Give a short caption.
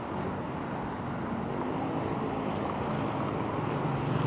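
City street traffic heard from a moving bicycle: a steady rumble of road and engine noise.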